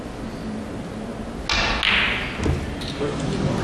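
A snooker shot: the cue tip clicks against the cue ball, and about a third of a second later the cue ball strikes the green with a sharper click; faint knocks follow as the green misses a pot it should have gone in.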